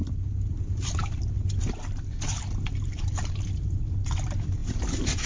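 Water trickling and splashing as a freshly landed crappie is held and handled over an ice-fishing hole, in irregular spurts, over a steady low rumble.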